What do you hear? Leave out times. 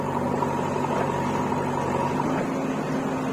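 Diesel engines of a JCB 3DX backhoe loader and a tractor running steadily, an even droning hum that holds the same pitch and level throughout.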